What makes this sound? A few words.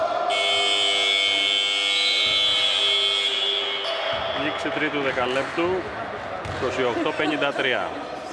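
buzzer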